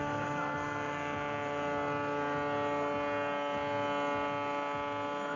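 MXS-RH aerobatic plane's 370-horsepower Sky Dynamics engine and propeller running at steady high power while it holds a hover on its propeller, giving a loud, even drone at one unchanging pitch.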